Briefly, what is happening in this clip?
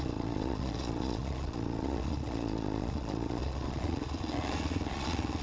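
Several ATV engines idling together at close range, a steady low running sound whose pitch shifts a little now and then.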